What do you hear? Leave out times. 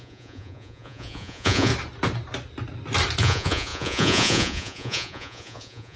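Handling noise from a ring light on its stand being adjusted.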